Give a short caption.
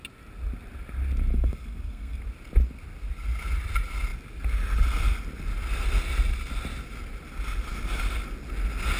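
Skis swishing over snow through a run of turns.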